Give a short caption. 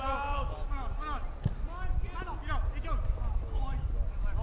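Voices of players and spectators calling out and talking at an outdoor soccer game, the words indistinct.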